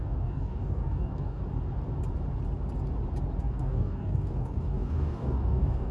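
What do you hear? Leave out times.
Cabin noise of a car driving on an unpaved red-earth road.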